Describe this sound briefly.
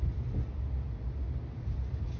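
Siemens Combino low-floor tram running, heard from inside the passenger cabin: a steady low rumble of wheels and running gear on the rails.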